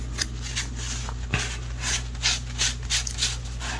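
A deck of game cards being picked up and handled, giving a series of faint papery clicks and rustles.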